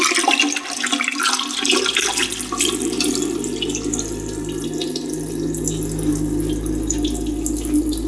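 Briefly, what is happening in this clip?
Tap water running into a washroom sink.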